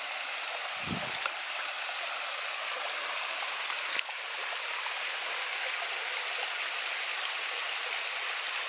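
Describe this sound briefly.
Small waterfall trickling and spilling down a rock face into a pool, an even, steady hiss of falling water.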